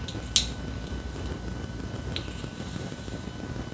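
Steady low hum of an air fan in a small room, with a few light plastic clicks as perm rods are unclipped from braided hair.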